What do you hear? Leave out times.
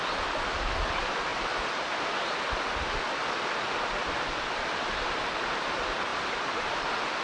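Steady rush of flowing stream water.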